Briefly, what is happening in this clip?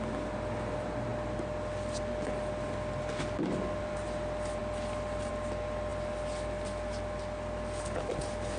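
An Air Jordan 9 sneaker is handled and set down on a cardboard shoebox.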